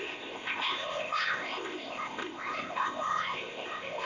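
Children's voices calling out excitedly in short, high-pitched cries, with a few wordless shouts about a second in and again near three seconds in.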